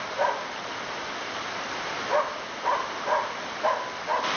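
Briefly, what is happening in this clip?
Shallow mountain stream rushing and splashing over rocks.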